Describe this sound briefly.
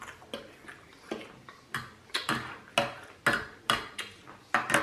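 Metal fork clicking and tapping against a plate while picking up salad.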